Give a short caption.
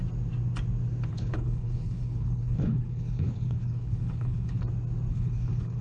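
Scattered small plastic clicks and taps as bulb sockets and connectors are handled and pushed into a car's dash switch housings, over a steady low hum.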